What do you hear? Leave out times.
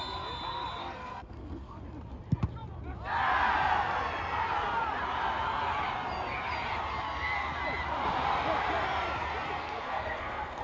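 Spectators at a high school football game yelling and cheering.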